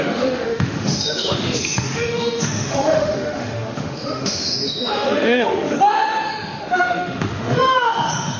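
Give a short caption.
A basketball dribbled and bouncing on a gym floor during play, with sharp thuds scattered throughout, among players' indistinct shouts and calls echoing in a large gymnasium.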